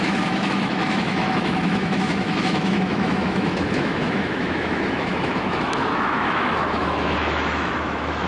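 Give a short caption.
Narrow-gauge steam locomotive 609.76 working hard past, its exhaust beats coming in a quick even rhythm over the rolling noise of the train.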